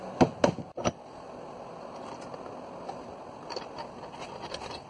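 Small metal corner brackets being handled at a bench vise: a few sharp metallic clicks and scrapes about half a second to a second in and again around four seconds, over a steady hiss.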